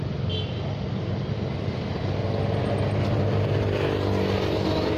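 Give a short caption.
Road traffic passing close by: a steady engine drone.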